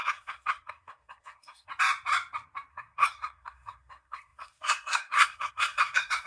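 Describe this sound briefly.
Otters chirping.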